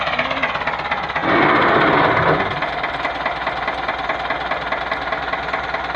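Farm tractor's diesel engine running steadily with a rapid clatter as it pulls a loaded trailer down a slope, with a louder, rougher surge lasting about a second, starting about a second in.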